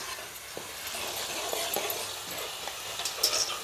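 Ground masala paste sizzling as it roasts in hot oil in a pot over a wood fire, with a metal ladle scraping and clinking against the pot as it is stirred.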